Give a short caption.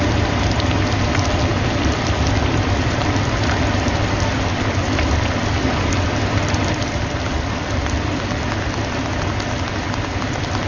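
Hotpot broth simmering in a clay donabe on a portable gas stove: steady bubbling with many small pops and crackles.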